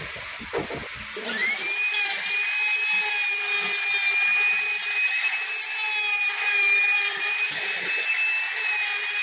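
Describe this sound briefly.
Handheld trim router cutting a lock recess into a wooden door frame.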